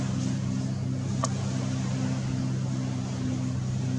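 Steady low engine hum, with a single sharp click about one and a half seconds in.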